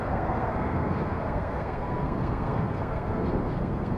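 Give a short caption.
Wind rushing over the microphone of a bicycle handlebar camera while riding, with road traffic passing alongside.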